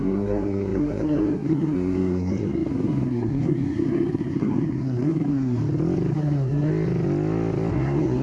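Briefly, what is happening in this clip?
Honda Win motorcycle fitted with a Yamaha Jupiter engine being ridden off-road, its engine note rising and falling with the throttle.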